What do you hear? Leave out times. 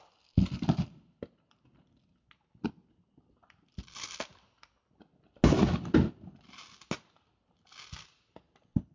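Fireworks going off.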